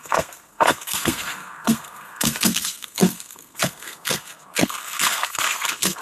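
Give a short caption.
A hatchet chopping limbs off a downed conifer.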